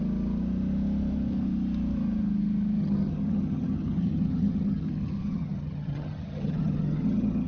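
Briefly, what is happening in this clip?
ATV engine running under throttle, its note rising and falling as the rider works the throttle over rough ground.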